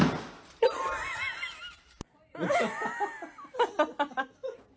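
A person laughing in quick repeated bursts through the second half, after a brief wavering high-pitched sound in the first two seconds.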